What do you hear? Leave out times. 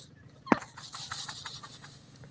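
Francolin (teetar) giving a few faint, short soft call notes among light scratching clicks.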